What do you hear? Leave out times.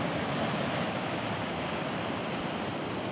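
Muddy flash-flood water rushing and churning over the ground, a steady loud rush of turbulent water.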